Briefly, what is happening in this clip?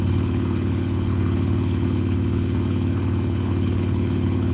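Harley-Davidson Iron 883 Sportster's air-cooled V-twin idling steadily through Vance & Hines Short Shots slip-on exhaust, a constant low pulsing note with no revs.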